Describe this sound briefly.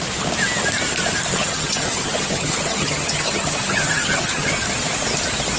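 Bread cubes toasting in a nonstick frying pan: a steady crackling hiss with scattered light ticks.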